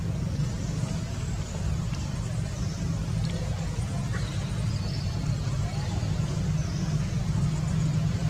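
Outdoor background noise: a steady low rumble with a few faint, brief high chirps scattered through it.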